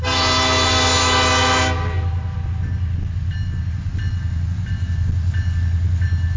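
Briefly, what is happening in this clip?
Freight train led by an EMD SD70M-2 diesel locomotive approaching, its engine rumble growing steadily louder. The locomotive's air horn sounds a brief toot.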